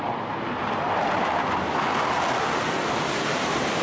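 Jet engine noise from a low formation of T-50B Golden Eagle jets flying past, a loud steady rushing sound that swells about a second in and then holds.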